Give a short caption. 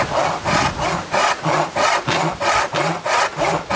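Disston No. 5 backsaw, filed with 6 degrees of rake and 5 degrees of fleam, cutting into a block of wood by hand.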